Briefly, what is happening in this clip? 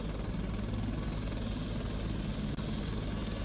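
Helicopter running on the ground with its rotor turning.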